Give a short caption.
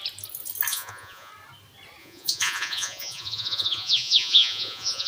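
Songbird singing: runs of rapid, high chirps, each falling in pitch, in two long phrases with a pause between.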